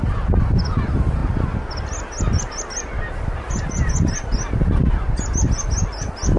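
Wind buffeting the microphone in uneven gusts, with a bird calling in three quick runs of short, high chirps.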